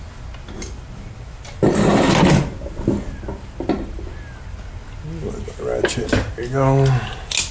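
Hand tools rattling and clinking on a garage floor as wrenches and sockets are picked through, with one loud clatter about one and a half seconds in and a few sharp clicks later. A brief murmured voice comes near the end.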